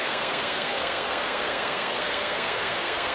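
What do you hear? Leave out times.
Small gas turbines of a Gravity Industries jet suit.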